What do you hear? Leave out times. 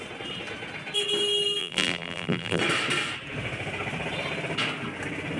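Street traffic noise.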